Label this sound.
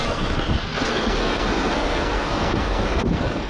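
mountain bike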